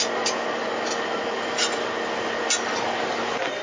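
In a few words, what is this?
hammer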